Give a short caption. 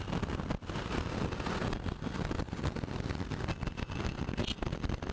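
Yamaha FZ V3's single-cylinder engine running while riding at steady speed, mixed with dense, fluttering wind and road noise on the microphone.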